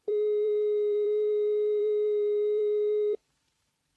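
British Post Office telephone 'number unobtainable' tone, played from a 1928 gramophone record: a steady high-pitched note without interruptions. It sounds for about three seconds and cuts off abruptly. It signals that the number dialled cannot be reached.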